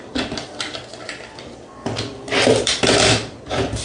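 Fabric being trimmed along an acrylic ruler on a cutting mat: light clicks and rustles of handling, then a few short scraping cuts about two to three and a half seconds in, the loudest just after three seconds.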